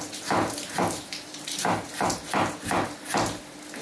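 Kitchen knife dicing potatoes on a plastic cutting board: a steady run of sharp knocks, about two to three a second, with a brief pause near the end.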